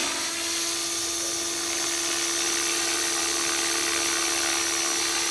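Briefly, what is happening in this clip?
Align T-Rex 500 electric RC helicopter in flight: steady motor and gear whine with rotor hum.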